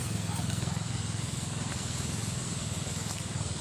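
A steady low hum with a fast, even pulse, like a small motor running, under a steady outdoor hiss.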